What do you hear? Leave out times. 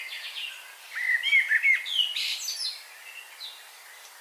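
Small birds chirping and twittering in repeated bouts over a faint steady hiss of background noise.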